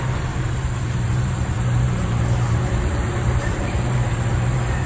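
Earth-moving machinery grading a building lot: a heavy engine running with a steady low drone.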